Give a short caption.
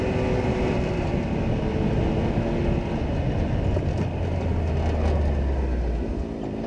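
Can-Am side-by-side's engine running under load on a dirt trail.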